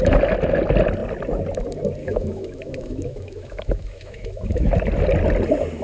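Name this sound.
underwater scooter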